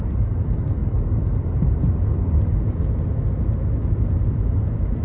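Steady low road rumble of a car driving along a motorway, heard from inside the car.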